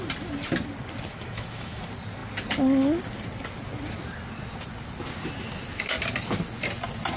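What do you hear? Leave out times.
Steady high-pitched insect drone, with a handful of sharp knocks and clatters scattered through.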